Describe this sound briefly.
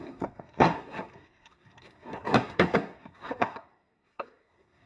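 A hand rubbing lard over the inside of a metal cake tin, working it into the corners and sides: irregular scuffing strokes of skin on metal.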